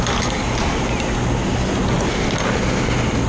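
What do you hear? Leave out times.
Cheap residential doorknob being forced and turned under stress, its latch and metal parts clicking and rattling now and then.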